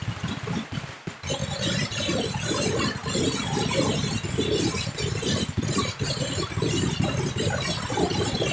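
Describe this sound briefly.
A long string of Chinese firecrackers going off in a continuous, rapid crackle of bangs.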